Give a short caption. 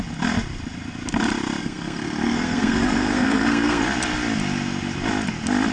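Motocross bike engine, heard on board, revving up and falling back again and again as the bike is ridden hard around a dirt track, with small sharp clicks scattered through it.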